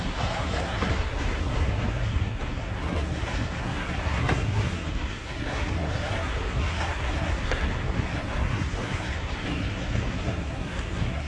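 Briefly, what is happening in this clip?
Steady wind buffeting the microphone over water rushing along the hull of a Musto Skiff sailing dinghy under way in a gusty breeze, with occasional splashes of spray.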